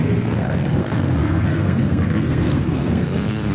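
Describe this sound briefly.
Several motocross dirt bikes' engines revving hard, their pitch rising and falling as the bikes climb and ride past.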